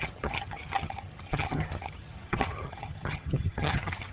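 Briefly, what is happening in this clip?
Rapid footsteps down a loose rocky trail, shoes crunching and scuffing on stones and gravel in quick irregular steps, with hard breathing from the runner.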